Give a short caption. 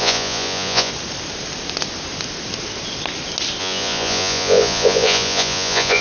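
Knife chopping a carrot on a wooden cutting board.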